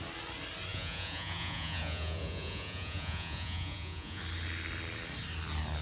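Align 500-size electric RC helicopter on a 6S battery flying aerobatics. The rotor blades make a steady low thrum under a thin high whine, and the sound sweeps up and down in pitch as the helicopter swoops about.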